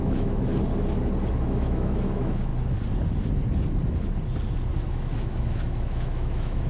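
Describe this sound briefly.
Strong wind buffeting the microphone on a boat at sea, with a heavy low rumble and waves washing against the hull.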